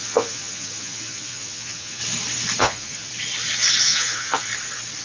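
Chicken pieces frying in a little oil in a nonstick skillet, a steady sizzle. A spatula clicks sharply against the pan three times, loudest about two and a half seconds in, and around three and a half seconds in there is a short rise of scraping and louder sizzling as the pieces are moved.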